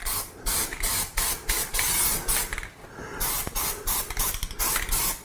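Aerosol can of Zinsser BIN shellac primer spraying in short hissing bursts, several a second. It gives a longer spray about one and a half seconds in, spot-priming filled patches so they won't show through the paint.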